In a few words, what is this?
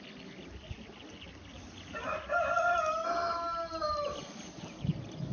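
rooster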